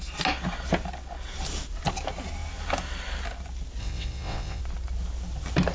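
Scattered light clicks and knocks from a metal pen assembly press and pen parts being handled as the pen's mechanism is pressed into the barrel a little at a time, over a steady low hum.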